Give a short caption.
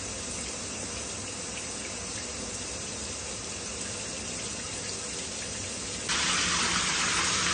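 Shower head spraying water.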